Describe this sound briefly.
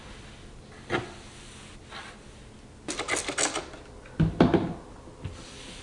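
Fluffy duster and a wipe brushing and rubbing over a wooden TV cabinet and TV.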